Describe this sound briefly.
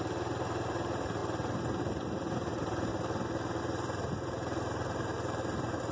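Diesel freight locomotive's engine idling with a steady, even hum.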